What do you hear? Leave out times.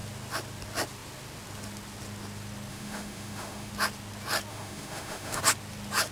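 A ballpoint pen scribbling on lined notebook paper.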